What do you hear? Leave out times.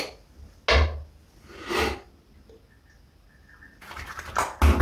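Hands slapping and patting splash-on aftershave onto a freshly shaved face and neck.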